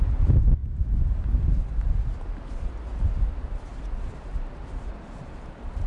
Bilbao (basque country); a walk along the river: from the town hall to Tenderia street (old town) - Bilbao (basque country); a walk along the river:
Its a warm afternoon, I get out of the bus and start walking. its crowded and traffic on the street...
many buses returning from schools with children... and a bit annoying light wind.
recorded: thursday, 22/10/2009 at 5:45 p.m
22 October 2009